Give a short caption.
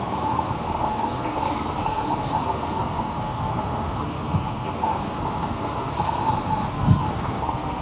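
Steady hiss of heavy rain at night.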